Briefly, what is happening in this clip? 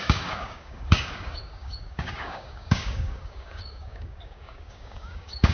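Shotgun shots at a driven pheasant shoot: many sharp reports at irregular intervals, some close together, over a steady rushing background.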